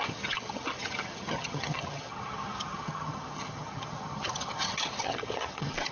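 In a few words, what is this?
clicks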